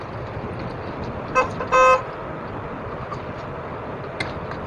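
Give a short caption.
Corn fritters deep-frying in hot oil in a wok, a steady sizzle.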